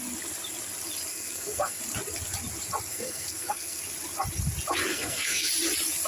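Thick spiced masala bubbling and sizzling in an aluminium pan, stirred with a wooden spatula, while chickens cluck now and then in the background.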